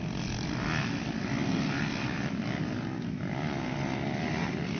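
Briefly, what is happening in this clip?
Several cubcross racing motorcycles running on a dirt track, their engines overlapping in a steady, continuous drone.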